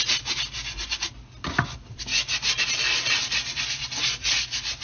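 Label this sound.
rubbing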